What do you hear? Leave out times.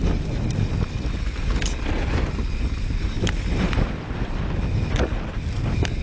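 Mountain bike descending a dry, rocky dirt trail: wind buffeting the microphone over the steady rumble of the tyres on dirt and gravel. Scattered sharp clicks and knocks run through it as loose stones are flicked up by the tyres and strike the bike.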